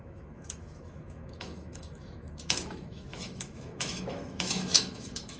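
Irregular light clicks and taps, growing denser from about two and a half seconds in, with sharper knocks at about two and a half and four and a half seconds in.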